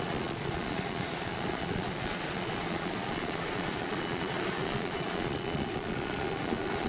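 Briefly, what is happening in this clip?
Airbus A330-200's jet engines running at low power close by: a steady whine over a loud rush.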